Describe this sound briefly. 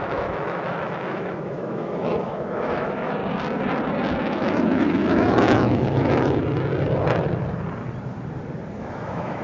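Jet roar of an F-22 Raptor's two Pratt & Whitney F119 afterburning turbofans as the fighter flies a display manoeuvre overhead.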